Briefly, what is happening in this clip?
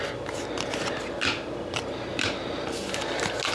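Trading cards being handled on a table, with scattered light clicks and taps.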